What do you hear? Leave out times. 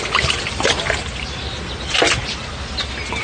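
Muddy water being bailed out of a shallow ditch with a small steel bowl: irregular scoops, splashes and drips, some with a brief metallic ring.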